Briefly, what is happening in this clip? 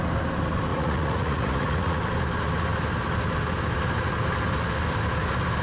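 Four-wheel-drive engine running steadily, with a faint steady whine above it, during an attempt to pull out a vehicle bogged to its chassis in mud; the vehicle does not budge.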